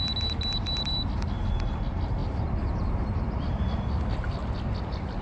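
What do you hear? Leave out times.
Minn Kota i-Pilot electric trolling motor running on a bass boat, under a steady low rumble of wind and water.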